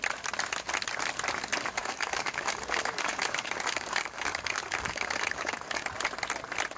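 Audience applauding: many hands clapping together, breaking out suddenly and going on as a dense, steady clatter.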